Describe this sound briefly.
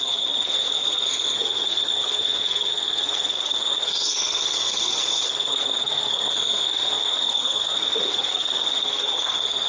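Steady, unbroken high-pitched insect trilling, with a few faint brief chirps over it.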